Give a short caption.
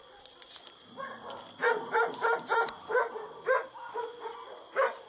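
A dog barking over and over in quick runs of short barks.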